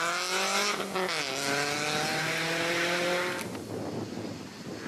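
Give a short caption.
Volkswagen Lupo race car's engine revving hard through a slalom.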